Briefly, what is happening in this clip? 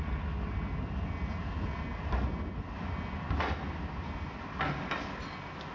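1958 Waggon und Maschinenbau diesel railbus approaching, its engine running as a steady low rumble.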